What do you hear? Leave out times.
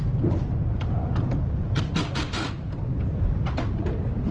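Metal clinks and knocks as a car's front strut and coil spring are handled in a spring compressor.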